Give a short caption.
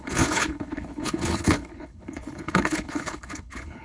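Residual gasoline dripping and trickling from a just-disconnected fuel filter line on a 2008 Ford Focus into a bucket, coming and going in a few louder surges. The fuel system has been depressurized, so this is only the fuel left in the line draining out.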